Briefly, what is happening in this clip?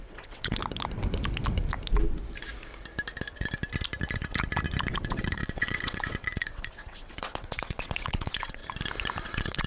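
ASMR mouth sounds and tapping: a dense run of rapid clicks and crunchy taps, with a faint ringing tone under them in places.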